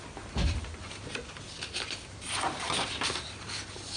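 A hardback picture book being opened and its pages handled: a soft low bump about half a second in, then faint papery rustles around three seconds in.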